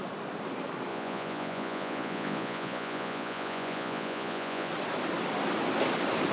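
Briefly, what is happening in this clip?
Ocean surf on a beach.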